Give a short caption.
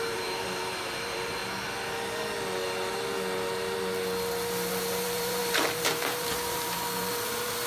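Bissell upright vacuum cleaner running on carpet, a steady motor whine.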